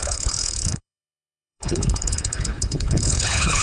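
Spinning reel being cranked with a fish on, faint clicks over a low rumble. The sound drops out completely for under a second about a second in.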